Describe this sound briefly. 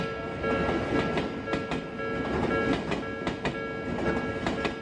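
Japanese level-crossing warning bell sounding steadily while Odakyu electric commuter trains pass at low speed, their wheels clacking over the rail joints.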